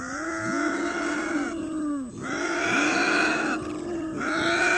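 Bobcats yowling at each other: three long, drawn-out calls in a row, each about a second and a half, rising and then sinking in pitch.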